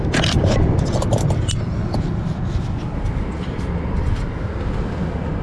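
Handling noise as a camera is taken off its mount: a quick run of clicks and rustles in the first two seconds, then a steady low rumble.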